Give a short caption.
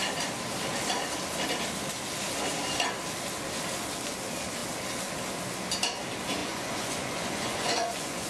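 Spinach sizzling as it sautés in a hot skillet over a gas burner, with a steady frying hiss and scattered clicks and scrapes of metal tongs against the pan as the leaves are tossed.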